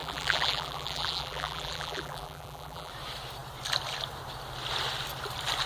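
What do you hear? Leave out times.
A German shepherd digging in beach sand with its front paws: irregular scratchy bursts of scraped and flung sand, over a steady low rumble.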